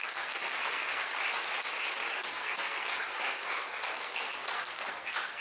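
Congregation applauding, a dense spread of hand claps that fades away near the end.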